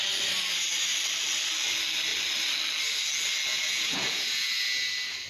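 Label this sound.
angle grinder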